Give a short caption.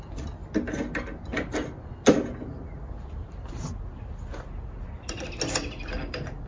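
Wood lathe running with a steady motor hum while the spinning ash blank is hand-sanded.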